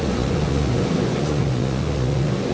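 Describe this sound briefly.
Four Pratt & Whitney R-2800 Double Wasp radial engines of a Douglas DC-6A at takeoff power, heard from the flight deck during the takeoff roll.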